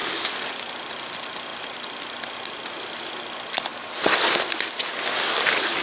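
A campfire crackling faintly with sparse small ticks, then a few sharp clicks and knocks about three and a half and four and a half seconds in as a green plastic-lidded container is handled over an enamel mug.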